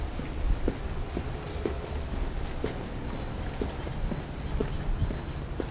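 Footsteps on a wet asphalt driveway, about two steps a second, over a steady low rumble.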